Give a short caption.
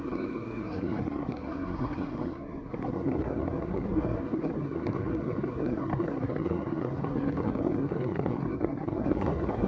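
Kawasaki W800's air-cooled parallel-twin engine running on the move, under a steady rush of wind and road noise.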